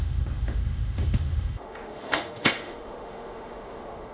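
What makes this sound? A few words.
cat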